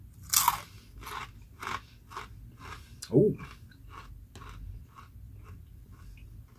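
Rolled corn tortilla chip (Fuego Takis) bitten with a loud crunch under half a second in, then chewed with a run of crunches about twice a second that grow fainter over the next several seconds.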